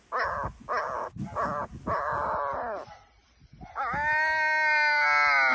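Tiny puppy crying: several short high cries, then about three and a half seconds in one long drawn-out wail that sags slightly in pitch.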